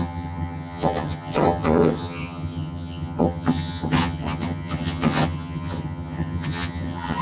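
A palm civet biting and working at a mouse held on wooden slats: scattered sharp clicks and knocks, with a loud cluster about one and a half seconds in.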